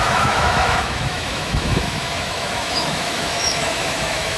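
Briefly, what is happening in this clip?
LNER A4 steam locomotive 60009 rolling slowly along the platform road, with a steady wheel squeal and a few low knocks. It grows louder as it comes closer.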